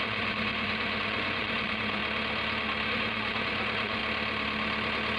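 JCB backhoe loader's diesel engine idling steadily.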